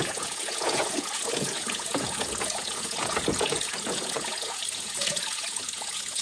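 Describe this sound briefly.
Steady trickling of water.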